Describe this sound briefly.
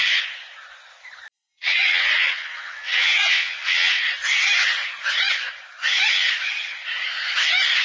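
Gang-gang cockatoos calling: a rapid series of harsh, rasping calls, one after another, broken by two short pauses.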